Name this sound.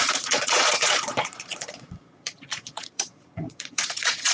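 card pack wrapper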